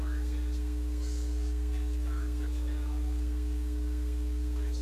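Steady electrical hum: a low drone with two steady higher tones above it.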